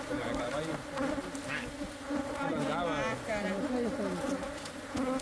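Honeybees buzzing around opened hives: many bees at once, with individual bees flying close past and wavering in pitch, busiest about two and a half seconds in. The bees are agitated and have been stinging.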